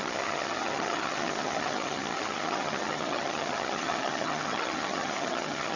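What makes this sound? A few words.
stream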